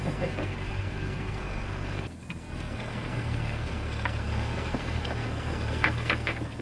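Boat's 50 hp Yamaha outboard motor running steadily, a low drone. The sound shifts abruptly about two seconds in, and a few light clicks come near the end.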